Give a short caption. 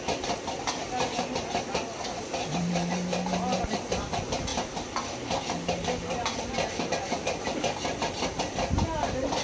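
A steel ladle scraping and clanking rapidly against a wok as rice is stir-fried, over a steady hiss of sizzling and the gas burner's flame.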